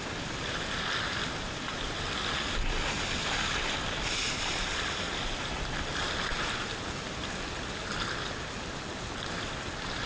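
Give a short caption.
Small waves washing and splashing against the rocks of a breakwall, swelling in a few surges.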